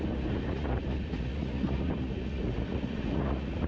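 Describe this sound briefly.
Express passenger train running at speed, heard from an open coach door: a loud, steady rumble and clatter of the wheels on the rails.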